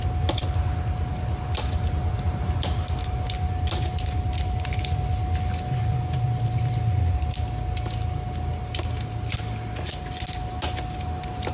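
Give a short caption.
Hand tools and metal parts clicking and tapping at irregular intervals during work on a car's driveshaft carrier bearing support, over a steady low hum and a faint steady high tone.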